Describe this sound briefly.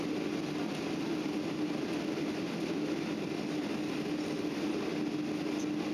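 Steady airliner cabin noise during taxi: the jet engines at low power and the air-conditioning, with a constant low hum.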